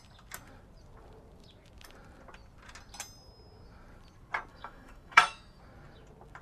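Light metal clicks and clinks of steel parts being handled and fitted while a motorcycle lift jack is assembled, with a short metallic ring about three seconds in and a sharper clank about five and a half seconds in.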